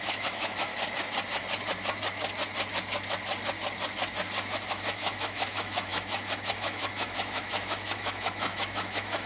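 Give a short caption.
Electric-motor-driven chaff cutter (toka machine) running steadily, its belt-driven flywheel blades chopping green fodder in a fast, even rhythm over a constant motor hum.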